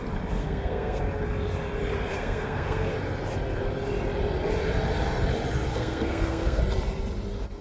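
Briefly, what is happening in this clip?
A car driving past on the street.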